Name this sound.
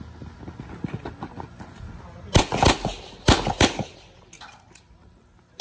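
gunshot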